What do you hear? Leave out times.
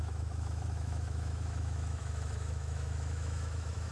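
BMW R1150R's 1130 cc air-and-oil-cooled boxer twin idling steadily.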